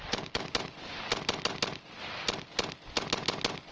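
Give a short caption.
Palmetto State Armory AR-15 with a Jerry Miculek muzzle compensator firing semi-automatically.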